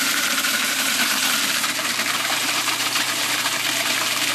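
Food processor motor running steadily, its blade grinding a thick chicken liver and butter mixture into pâté.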